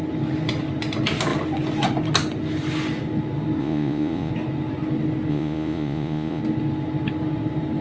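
ATM card reader clicking and rattling as a bank card is pushed in during the first few seconds, over the steady hum of the ATM.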